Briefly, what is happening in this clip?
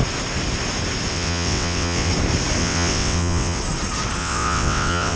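Sodi RT8 hire kart's single-cylinder four-stroke engine running under race load, heard onboard, with heavy wind buffeting on the microphone.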